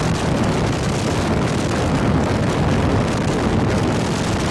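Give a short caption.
Heavy wind buffeting the microphone over the rush of water and the running of a Mercury Pro Max 300 outboard on a powerboat at speed.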